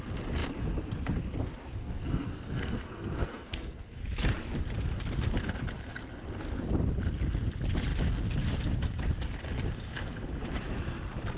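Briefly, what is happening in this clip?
Wind buffeting a GoPro action camera's microphone during a fast mountain-bike descent, with tyre rumble on dirt and a steady run of knocks and rattles as the bike goes over bumps.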